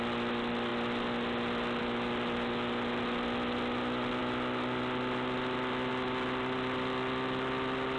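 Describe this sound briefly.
Engine of a moving road vehicle running steadily at cruising speed.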